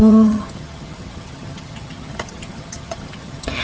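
A woman's voice humming a short, steady "mm" that stops about half a second in, followed by near silence with a couple of faint clicks.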